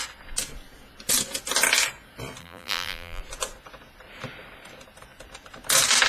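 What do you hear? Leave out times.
Plastic pieces of a Dayan Megaminx clicking and knocking irregularly as the puzzle is pried apart by hand and pieces are set down on a table.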